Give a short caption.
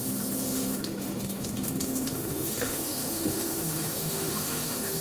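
Kitchen pull-down faucet running water into the sink, a steady rush.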